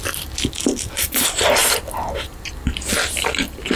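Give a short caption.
Close-miked biting and chewing of boneless fried chicken in sweet-spicy yangnyeom sauce, a steady stream of crisp crunches and wet mouth sounds.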